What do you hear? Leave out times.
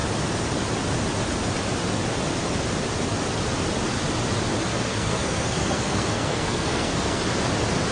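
Steady rushing of a rocky mountain stream, an even unbroken hiss.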